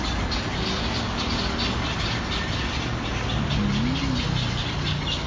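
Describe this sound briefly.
A colony of birds in the trees calling with many short, scratchy squawks over a steady low rumble of road traffic.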